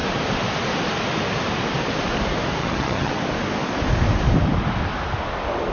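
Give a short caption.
Steady rush of a shallow, rocky mountain stream running over boulders.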